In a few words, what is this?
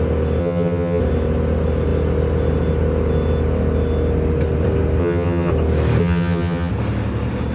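loader engine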